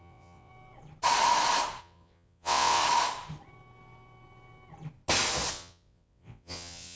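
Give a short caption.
Tormach PCNC 1100 automatic tool changer doing a tool change. Six sharp hisses of compressed air come from the pneumatic carousel and drawbar as the tool is released and clamped, with a steady electric motor hum between several of them.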